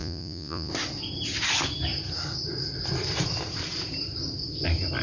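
Steady high-pitched insect trill in the background, with a few soft knocks and rustles from the brush cutter's backpack frame and straps being handled.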